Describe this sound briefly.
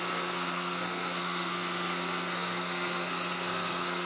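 Steady machine hum in a workshop: a constant low drone with a hiss over it, holding level without change.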